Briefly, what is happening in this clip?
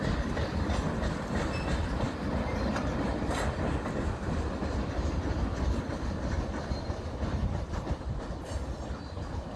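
Freight train of tank cars rolling past, a steady low rolling noise of steel wheels on rail.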